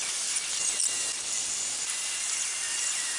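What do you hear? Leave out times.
MakerBot Replicator 2 3D printer running a print, its stepper motors whining in a thin tone that wavers in pitch as the extruder moves, over a steady fan hiss.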